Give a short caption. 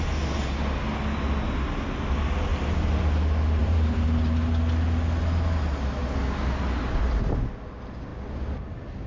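Road traffic noise.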